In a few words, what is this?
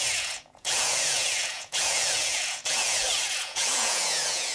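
electric drill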